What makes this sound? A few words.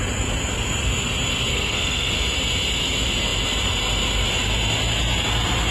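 insects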